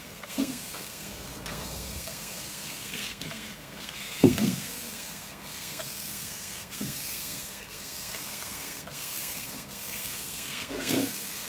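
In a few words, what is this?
cloth rubbing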